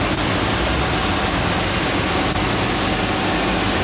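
Steady background noise with a low rumble and hiss, broken by two faint high clicks, one just after the start and one about two and a half seconds in.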